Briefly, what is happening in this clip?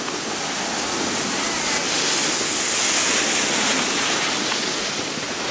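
Steady rushing noise of skiing.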